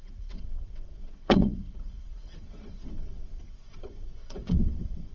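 Knocks and thumps on a small aluminum boat as a pike is fought and netted alongside. Two louder knocks come about one and a half and four and a half seconds in, with lighter clicks and rustles between them.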